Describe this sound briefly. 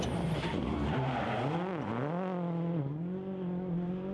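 Rally cars at full throttle through a tight bend: engines revving high, pitch climbing and dropping with quick gear changes, tyres squealing as the cars slide out of the corner.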